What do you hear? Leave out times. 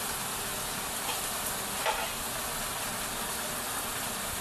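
Broth boiling hard in a wok over high heat: a steady sizzling hiss.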